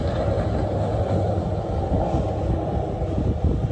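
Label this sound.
wind noise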